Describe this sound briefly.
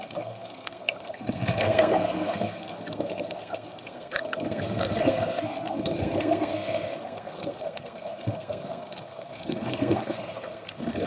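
Scuba diver's breathing through a regulator underwater.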